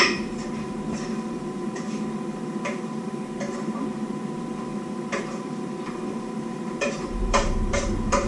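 Scattered light clicks and taps of kitchen handling with a metal bowl and cloth, one sharper click just after the start and a quicker run of them near the end, over a steady electrical hum.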